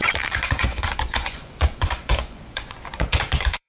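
A rapid, irregular run of sharp clicks like typing on a computer keyboard. It is dense at first, sparser in the middle, and picks up again in a quick burst near the end before stopping suddenly.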